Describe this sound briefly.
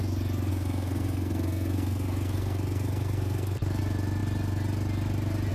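Side-by-side UTV running steadily under way, a loud constant engine and drivetrain drone, with a few faint, short squeals over it.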